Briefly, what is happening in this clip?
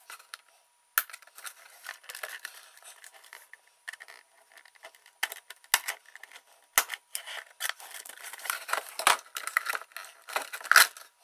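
Scissors snipping the ties that hold a toy figure in its box, amid the tearing and rustling of cardboard and plastic packaging: a long, irregular run of sharp clicks and scrapes.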